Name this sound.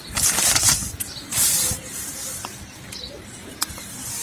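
paper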